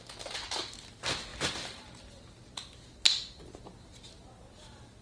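A Canon EOS M50 mirrorless camera being handled, with soft plastic rustling, then two sharp clicks about half a second apart about three seconds in, as the battery is latched into its compartment and the door snaps shut.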